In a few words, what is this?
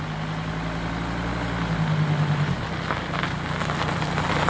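car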